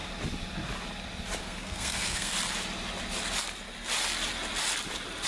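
Footsteps crunching through dry fallen leaves, one step about every half second from about one and a half seconds in.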